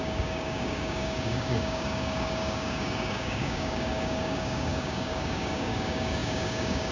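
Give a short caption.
Embraer E195 airliner's jet engines heard from afar as it lands and rolls out on the runway.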